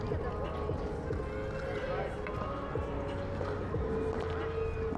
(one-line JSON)
{"title": "Bellevue Park, Bindermichl Tunnel, Linz - scooter and skater area", "date": "2020-09-08 17:20:00", "description": "kids and youngsters practising with scooters\n(Sony PCM D50)", "latitude": "48.27", "longitude": "14.30", "altitude": "277", "timezone": "Europe/Vienna"}